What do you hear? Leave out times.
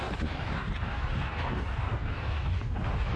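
Wind buffeting the microphone of a helmet camera on a mountain bike riding down a snowy trail, mixed with tyre noise and the bike's rattling clicks over the rough ground.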